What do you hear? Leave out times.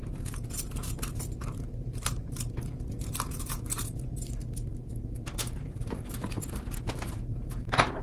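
Scattered light clicks and clinks of a folding hex key set and bike parts being handled while stem and fork bolts are undone to take the fork off a mountain e-bike.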